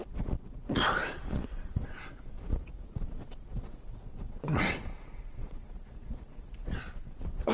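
A man's heavy breathing under exertion, with sharp, forceful exhalations about half a second in, near the middle and near the end.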